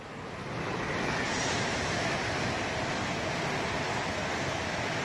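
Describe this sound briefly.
A train passing through the station.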